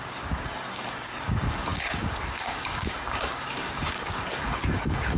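A dog chewing a raw broccoli stem, making irregular crunching and mouthing sounds. The chewing starts about a second in and gets busier near the end.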